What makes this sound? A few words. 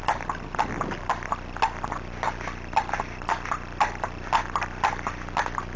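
horse hooves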